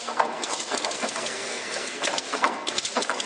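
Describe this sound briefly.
Automatic syringe labeling machine running: conveyor and label applicators making a busy mechanical clatter.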